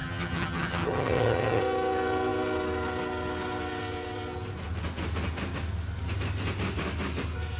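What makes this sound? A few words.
freight train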